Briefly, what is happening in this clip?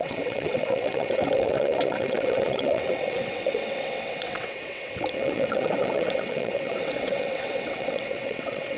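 A scuba diver's breathing heard underwater.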